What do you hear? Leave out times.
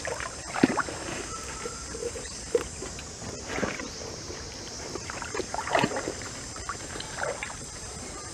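A steady high-pitched insect chorus fills the background.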